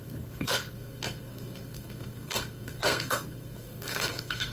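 A few short, sharp clicks and light crackles as compact discs are pressed into and lifted from the plastic trays of a CD digipack, with its clear plastic sleeve rustling under the hands.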